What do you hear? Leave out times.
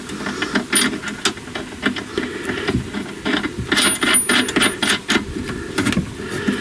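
Small metal clicks and light rattles of a nut and ring-terminal cable lug being handled and threaded onto an inverter's battery terminal stud by hand. The clicks come scattered.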